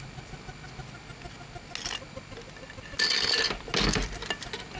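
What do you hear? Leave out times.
Hard plastic headphone earcup parts and a circuit board being handled and knocked together as the board is lifted out of the housing.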